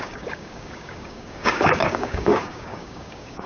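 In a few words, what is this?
water splashing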